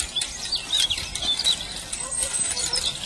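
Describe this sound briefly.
A metal horse-drawn field implement pulled by a draught horse, rattling and clinking in quick irregular clicks as it drags over the ground, with the horse's hoof falls.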